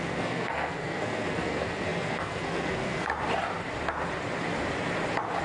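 Kitchen knife cutting tomatoes into large cubes on a wooden cutting board: five sharp, irregularly spaced knocks of the blade on the board over a steady hiss.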